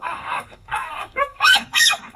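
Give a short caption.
Six-day-old newborn puppies squeaking and whining while they jostle to nurse.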